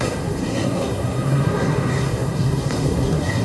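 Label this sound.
engine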